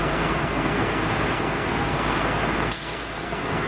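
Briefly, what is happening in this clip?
Fire truck engine running steadily.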